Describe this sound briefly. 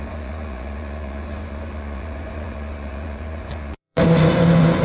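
Braud straddle olive harvester running.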